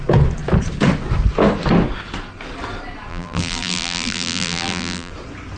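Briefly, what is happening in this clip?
A few quick knocks and clatters.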